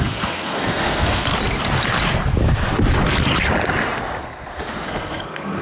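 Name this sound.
river rapids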